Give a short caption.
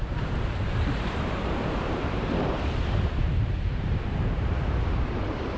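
Ocean surf breaking and washing around rocks, with wind noise on the microphone.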